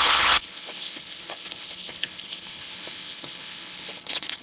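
Ground pork sizzling loudly in a frying pan for about half a second, then the sound drops abruptly to a low level: faint scraping clicks of a wooden spoon stirring chili flakes and sauces into the meat, over a steady low hum.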